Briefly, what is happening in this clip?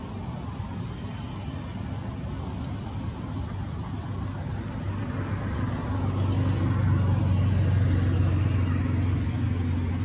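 Motor vehicles passing.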